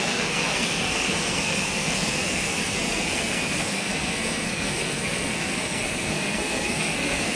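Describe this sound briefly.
Floodwater of the swollen Roro River pouring over a dam weir and churning through the channel below: a steady, even rush of water.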